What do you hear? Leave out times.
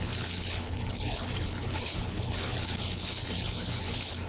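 Glossy plastic-coated gift wrap crinkling irregularly as it is folded, creased and pressed flat around a box by hand.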